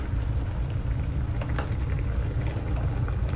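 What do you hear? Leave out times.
Grouper-head soup boiling hard in a metal pan: a steady bubbling crackle with many small pops over a constant low rumble.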